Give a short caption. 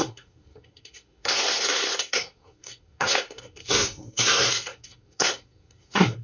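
Hand ratchet clicking in short, irregular runs, with metal clinks, as bolts are backed out of the lower end of a Honda D16Y7 engine block to free the crankshaft.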